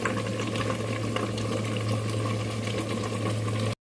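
Covered pan of chicken curry cooking on a gas stove: a steady soft hiss with faint crackles over a steady low hum. Near the end the sound drops out briefly, then a brighter sizzle starts.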